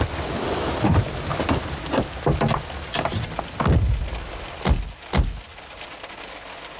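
Rain on a car body with a run of knocks and clunks from a car door being worked. Near the end come two heavy thuds about half a second apart, and the rain noise falls away after them.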